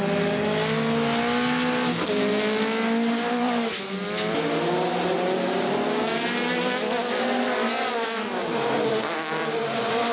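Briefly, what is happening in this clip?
Rallycross cars and buggies racing at full throttle. Several engines rev up and drop back with each gear change, with a few sharp cracks in between.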